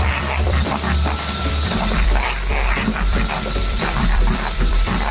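Electric hand mixer running steadily, its beaters churning a thick butter-and-egg cake batter in a stainless steel bowl.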